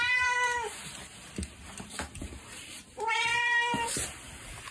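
Tabby house cat meowing twice: two long, steady meows about three seconds apart. It is a hungry cat asking for food.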